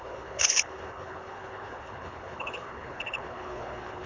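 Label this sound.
camera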